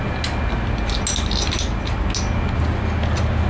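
Stainless steel pipe-nipple extractor being handled and fitted into a pipe nipple and coupling: scattered, irregular light metal clicks and short scrapes, a cluster of them about halfway through.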